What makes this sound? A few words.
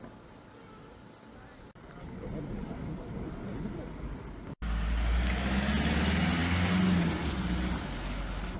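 vehicle engine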